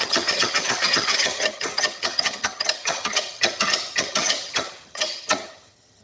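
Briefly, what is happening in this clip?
Hydraulic shop press being pumped by hand as it presses a shim onto a tractor steering worm shaft.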